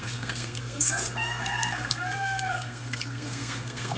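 A rooster crowing once: a single drawn-out, arching call of about two seconds, starting about a second in, over a steady low hum.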